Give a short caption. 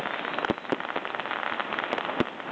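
Firecrackers and fireworks going off all around in a dense, unbroken crackle of countless small bangs.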